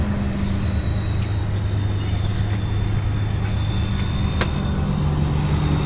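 Vehicle engine running steadily, heard from inside a truck cab, with a thin high whine over it and a few sharp clicks.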